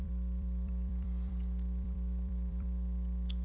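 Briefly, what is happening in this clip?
Steady electrical mains hum.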